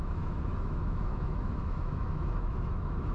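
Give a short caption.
Car driving, a steady low rumble of engine and tyre noise that holds level throughout.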